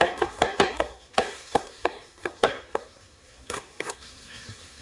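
Chef's knife slicing garlic cloves thinly on a cutting board: quick knife taps about five a second, slowing to about three a second and stopping about three seconds in, then a couple of lighter knocks.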